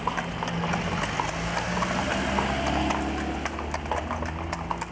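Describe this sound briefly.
Horse's hooves clip-clopping steadily on a paved road as it pulls a cart with spoked wheels, over a low steady rumble.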